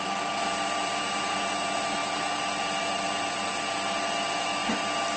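Emco PC50 CNC lathe running at 1500 rpm while turning a brass rod, a steady machine whine with several held tones over an even noise. There is a faint click about five seconds in.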